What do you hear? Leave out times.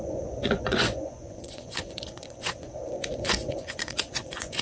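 Hands working clear glitter slime and its plastic piping bag: crinkling plastic and sticky clicks and pops of slime, coming in clusters.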